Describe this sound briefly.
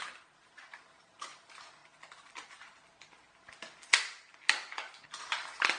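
Rigid plastic blister packaging crackling and clicking as small plastic solar wobbler toys are pulled out and set down on a table: irregular sharp clicks and rustles.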